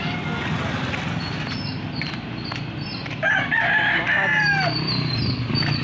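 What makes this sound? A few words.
rooster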